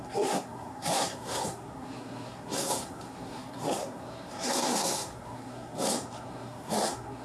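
A man's heavy breathing through the nose while eating: about ten short, noisy breaths, roughly one a second.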